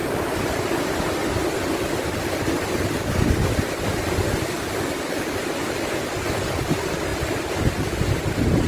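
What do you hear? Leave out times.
Steady rush of a river cascading white over rock slabs, with wind rumbling on the microphone.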